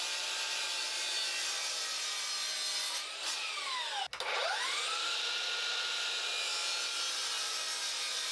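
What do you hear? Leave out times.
Cordless brushless DeWalt sliding compound miter saw cutting a miter in a wood board. After a few light knocks of the board being set in place.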